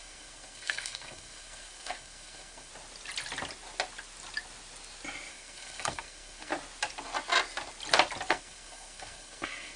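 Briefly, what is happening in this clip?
Lith developer sloshing and dripping in a plastic darkroom developing tray as the print is agitated.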